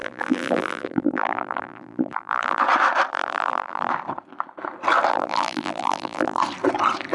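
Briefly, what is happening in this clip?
Close-miked chewing and crunching of a McDonald's burger-and-fries meal, with dense mouth sounds. The chews come packed close together for most of the time.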